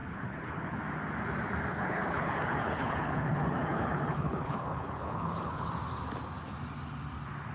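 A passing motor vehicle: an engine hum under a rushing noise that swells to a peak about three and a half seconds in, then slowly fades.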